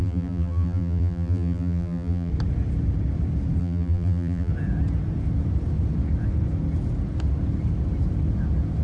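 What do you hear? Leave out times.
Steady low rumble of a jet airliner heard from inside the cabin as it taxis: engines running and wheels rolling, with two faint clicks.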